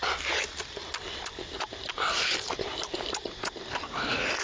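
Close-up eating sounds from biting and chewing roasted duck: wet mouth clicks and lip smacks about three or four times a second, with three short slurps, the first about half a second in, one midway and one near the end.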